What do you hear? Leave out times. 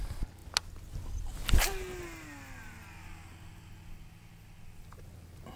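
A cast with a fishing reel.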